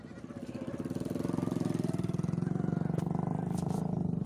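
A small engine running steadily, getting louder about a second in, with a few sharp clicks in the second half.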